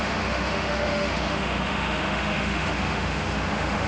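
Jai Gurudev paddy thresher, driven by a New Holland 3600-2 tractor's diesel engine, running steadily while sheaves of wet paddy are fed into it: a constant engine hum under the noise of the threshing drum.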